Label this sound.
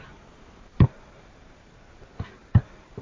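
clicks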